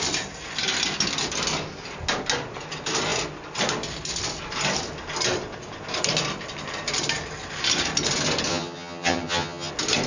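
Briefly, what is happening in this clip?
Meccano-built ball machine running: a continuous, uneven clatter of small clicks and rattles as its mechanism turns and balls roll and drop against its metal strips and tracks.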